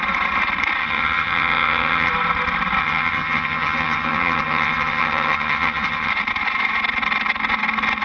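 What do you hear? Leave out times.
FS2.0 formula race car's engine running steadily, picked up by the car's onboard camera, its pitch wavering slightly now and then.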